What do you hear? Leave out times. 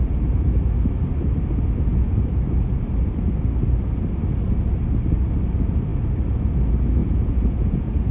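Steady low rumble of tyre and engine noise inside a car cruising through a road tunnel, with no change in pace.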